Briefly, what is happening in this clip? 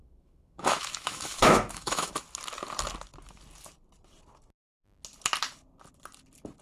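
A sneaker crushing a sealed bag of potato chips on a hard floor: the plastic crinkles and crackles as the chips inside crunch.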